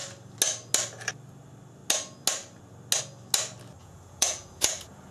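Socket wrench ratchet clicking in a steady series of sharp metallic clicks, about two a second, as the intake manifold bolts on a Subaru 2.5 L boxer engine are tightened down.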